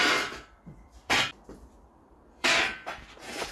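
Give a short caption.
Steel axle stand and trolley jack being set under a car on block paving.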